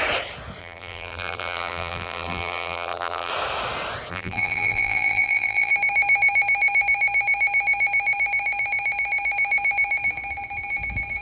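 Handheld NOAA weather radio hissing with static, then about four and a half seconds in its alert alarm starts: a shrill, rapid beeping of about five beeps a second, signalling an incoming severe thunderstorm warning.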